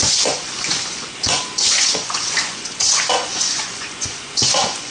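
Hands squishing and turning raw chicken wings in a wet marinade in a stainless steel bowl, a faint wet squelch every second or so.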